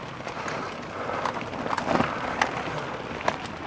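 Mountain bike tyres crunching and crackling over loose gravel and stones as riders pass close by, with scattered sharp clicks and knocks of stones and bike parts.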